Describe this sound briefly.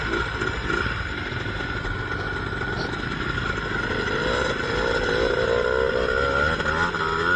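ATV engines running on a trail ride, the pitch climbing and falling with the throttle.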